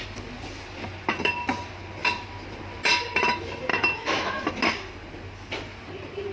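Glass lids and granite-coated pots clinking together as they are handled: a string of sharp clinks with a short ring, the loudest two about two and a half and four and a half seconds in.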